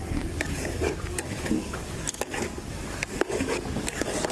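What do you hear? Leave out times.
Metal spoon stirring chopped vegetables in an aluminium pot, clicking and scraping against the sides again and again, over a steady sizzle from the hot pot.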